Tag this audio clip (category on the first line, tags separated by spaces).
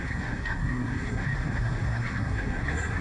Soundscapes > Nature
artistic-intervention nature raspberry-pi sound-installation natural-soundscape Dendrophone field-recording phenological-recording alice-holt-forest soundscape data-to-sound modified-soundscape weather-data